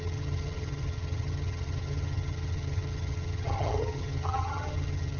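Loud, steady low electrical hum with a stack of even overtones. A faint voice comes in briefly about three and a half seconds in.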